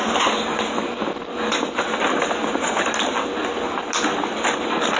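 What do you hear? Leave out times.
Sheets of paper being handled and slid on a wooden tabletop: light rustling with irregular soft taps and clicks.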